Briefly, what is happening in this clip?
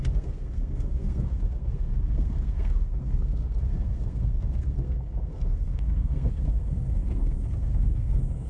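Tata Tiago hatchback driving over a rough, unpaved dirt road, heard inside the cabin: a steady low rumble of engine and tyres, with a few light knocks from bumps and stones.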